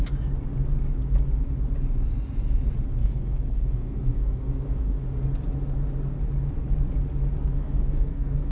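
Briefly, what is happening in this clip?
Toyota Rush SUV driving at speed, its engine and tyre noise heard from inside the cabin as a steady low rumble.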